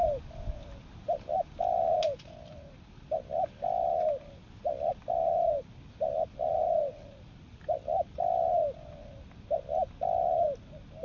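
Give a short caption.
Spotted dove (tekukur) cooing without a break: short, low, down-curving coos in groups of two or three, phrase after phrase. It is a decoy bird being trained to lure wild doves.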